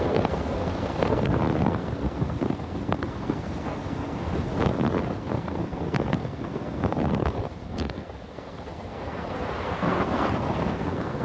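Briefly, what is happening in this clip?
Wind buffeting the microphone of a moving vehicle, with the rush of the ride underneath.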